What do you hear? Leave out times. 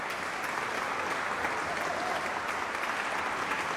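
Audience applauding steadily, a dense patter of many hands clapping that slowly eases in level.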